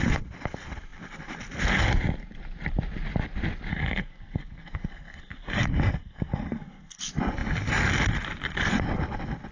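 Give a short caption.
Crackling and scraping of a person moving over dry forest floor: feet and knees shifting on twigs and leaf litter, and clothing and gear brushing against the body-worn camera, in uneven bursts.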